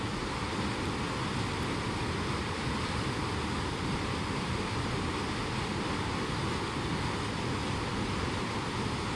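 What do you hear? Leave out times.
Whitewater of a mountain creek rushing over rocks: a steady, even roar with no let-up.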